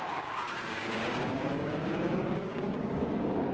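Military jet aircraft flying past overhead during an aerobatic display. Its engine noise is loud and steady, with a sweeping whoosh that rises and falls as it goes over.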